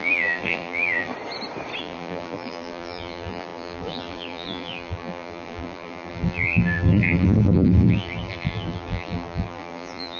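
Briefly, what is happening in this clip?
Small birds chirping in short repeated calls over outdoor ambience.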